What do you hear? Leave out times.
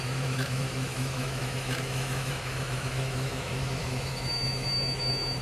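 Diesel locomotive engine running with a steady low drone as it creeps slowly past a standing steam locomotive.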